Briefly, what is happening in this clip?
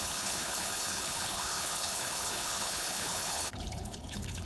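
A jet of water from a pump-fed tube and one-way valve spraying into a large ceramic pot and splashing on the water inside: a steady hiss of rushing water that changes abruptly several times.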